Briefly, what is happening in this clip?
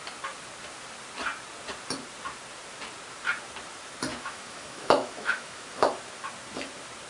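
Metal fork clinking and scraping against a china bowl while eating salad.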